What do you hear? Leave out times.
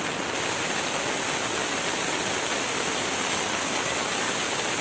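Koshi River floodwater at high flood level rushing through the barrage, a loud, steady, unbroken rush of water.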